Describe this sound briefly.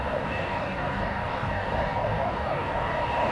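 EP2K electric locomotive hauling a passenger train as it approaches.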